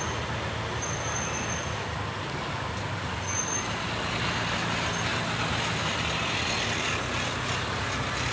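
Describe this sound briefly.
Motorbike, tuk-tuk and car traffic on a city street, heard from within the moving traffic: a steady engine hum with road noise.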